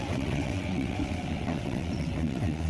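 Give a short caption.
Sydney Trains double-deck electric train passing close by: a loud rumble with wheel clatter over the rail joints and a slowly falling whine from its electric motors.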